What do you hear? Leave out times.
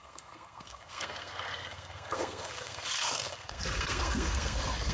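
Shallow stream water running.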